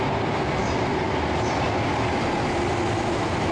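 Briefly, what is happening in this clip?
Electric commuter train pulling into an underground station and braking to a stop, with a loud, steady rumble of wheels and running gear.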